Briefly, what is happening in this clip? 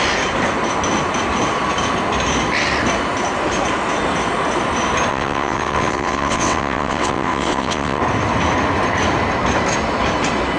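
Light rail trams running along street track: a steady rumble of steel wheels on rail with a faint thin whine and scattered light clicks.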